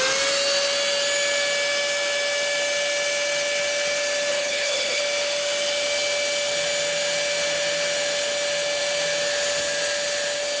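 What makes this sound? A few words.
grinder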